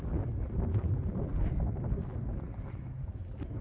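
Wind buffeting the microphone outdoors, a steady low rumble with no distinct strokes.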